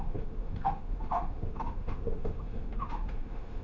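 Dry-erase marker squeaking on a whiteboard while a word is written: a string of short, high squeaks, one per stroke.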